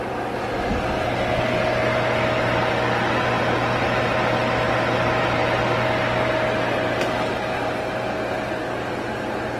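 Steady whir of an electric fireplace heater's fan, with a low hum under it and a faint steady whine that comes in about half a second in and fades near the end. One short click late on.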